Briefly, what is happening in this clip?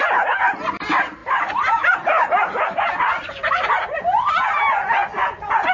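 A dog barking and yelping in quick, pitch-bending cries.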